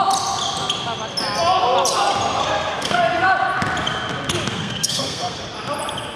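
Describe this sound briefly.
Live basketball play in a large echoing gym: the ball bouncing on the wooden court, rubber sneakers squeaking in short chirps, and players calling out to each other throughout.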